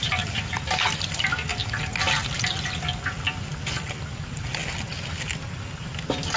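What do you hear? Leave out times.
Water sloshing and trickling in a metal wok as it is rinsed by hand, with irregular small splashes and drips.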